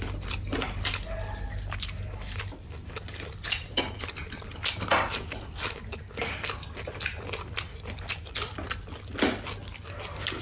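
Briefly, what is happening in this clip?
Close-miked eating sounds: wet chewing and lip smacks with frequent sharp mouth clicks.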